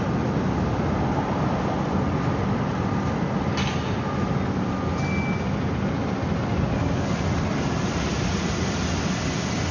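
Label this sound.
backup alarm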